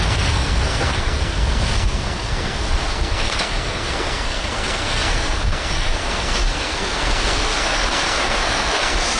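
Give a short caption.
Ocean surf and rough water washing, with wind buffeting the microphone.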